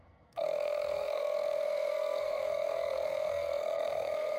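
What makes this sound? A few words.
tire inflator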